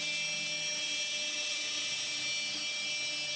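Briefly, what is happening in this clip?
Laguna Swift CNC router routing 1/2-inch plywood: the spindle whines steadily while the router bit cuts, with lower tones that shift as the gantry moves the head, over the steady drone of a dust collector.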